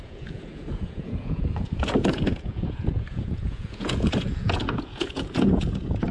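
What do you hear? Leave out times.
Wind rumbling on the microphone, with scattered knocks and clatter from fish and fishing gear being handled in a plastic kayak.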